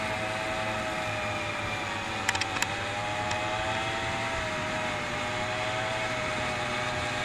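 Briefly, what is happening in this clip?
Small gas engine of a converted Razor scooter running at high revs while riding, its pitch wavering up and down.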